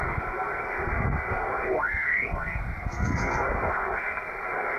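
Yaesu FT-450D shortwave transceiver's speaker giving out band noise, a steady hiss cut off above the receive filter, while whistles slide down in pitch twice about two seconds in as the dial is tuned past carriers. Low thumps come and go underneath.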